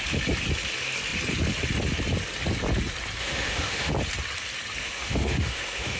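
Chicken wings deep-frying in hot oil in a large aluminum pot, a steady sizzling hiss. Irregular low thuds and rumbles come over it every second or so and are the loudest sounds.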